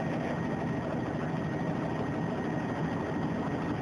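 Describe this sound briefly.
Bell 206 JetRanger helicopter in flight, heard from inside the cabin: the steady, loud rumble of the main rotor and Allison 250 turboshaft engine, with a faint thin high whine above it.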